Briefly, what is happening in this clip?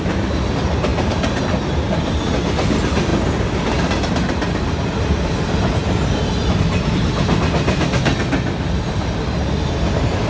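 Diesel freight locomotive's horn sounding a chord in three blasts, the last one long, its pitch dropping as the locomotive passes, over the low drone of the diesel engines.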